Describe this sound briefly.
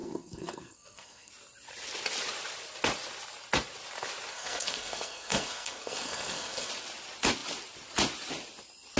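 A blade chopping through stalks of tall forage grass.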